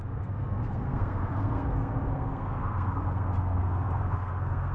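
A steady low engine-like hum, with a faint held tone through the middle.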